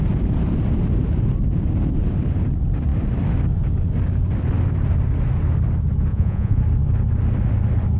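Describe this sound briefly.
Motorcycle engine running steadily at road speed, with wind noise rushing over the microphone.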